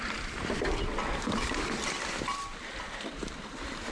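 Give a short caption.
Mountain bike ridden over a dirt singletrack.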